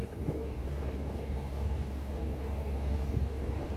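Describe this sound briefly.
The cargo vessel's engine running steadily under way, a continuous low drone with a faint steady hum above it.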